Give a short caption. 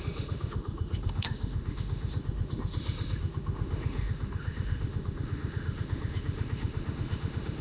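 A small engine running steadily with an even, fast chugging beat.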